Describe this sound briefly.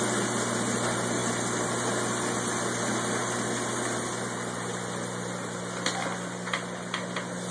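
Reef aquarium sump equipment running: the protein skimmer's pump gives a steady low hum under a wash of running, bubbling water.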